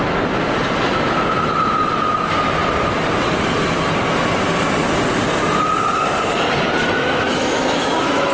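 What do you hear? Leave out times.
Bombardier R179 subway train running into an underground station and slowing: a steady rumble of wheels on rails.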